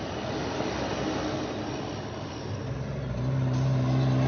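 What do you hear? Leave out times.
Cummins ISX inline-six diesel in an International ProStar truck running under load. Its sound drops off briefly several times and comes back, as the throttle is lifted for gear changes on the 18-speed transmission.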